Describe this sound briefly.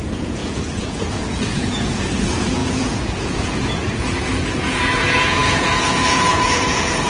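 Freight train of enclosed autorack cars rolling steadily past, steel wheels rumbling and clacking on the rails.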